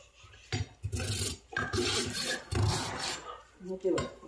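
Farrier's rasp filing a horse's hoof on a hoof stand in about four long strokes, roughly a second apart, as the trim is finished.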